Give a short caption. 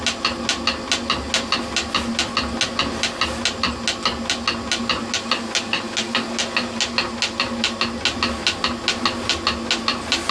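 Ringbom-type low-temperature-difference Stirling engine running steadily.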